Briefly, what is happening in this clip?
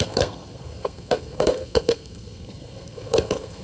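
Popcorn kernels popping inside a lidded aluminium mess tin on a gas stove.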